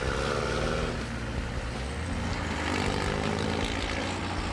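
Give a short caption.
Ford Bronco's Cummins 4BT four-cylinder turbo diesel accelerating away.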